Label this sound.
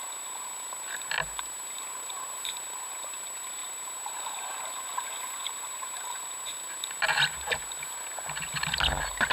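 water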